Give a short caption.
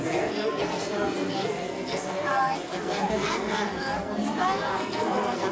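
Many voices chattering at once, none of them clear enough to make out.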